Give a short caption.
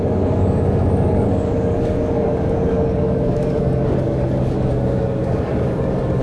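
Volvo B7TL double-decker bus heard from inside the saloon while it drives: a steady engine and drivetrain hum under road noise.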